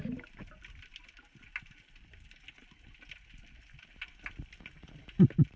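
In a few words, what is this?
diver noises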